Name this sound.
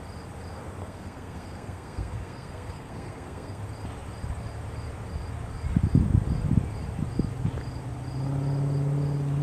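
cricket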